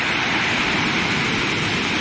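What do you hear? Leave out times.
Heavy storm surf on a pebble beach: waves breaking and washing up and back over the stones.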